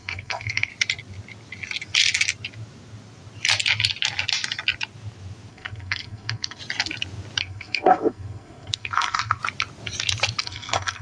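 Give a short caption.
Small toy railway trucks being handled up close: fingers rubbing and turning the plastic, giving scattered rustles, light rattles and clicks, with a few sharper clicks.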